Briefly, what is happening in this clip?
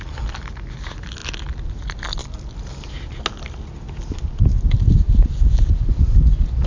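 Close-up handling of fishing tackle: small clicks and rattles of a crankbait and a clear plastic lure box.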